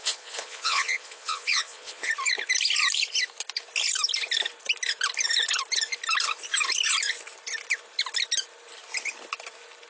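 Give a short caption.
Squeaky, high-pitched chatter of several voices sped up in editing, too fast to make out words, over a steady hum.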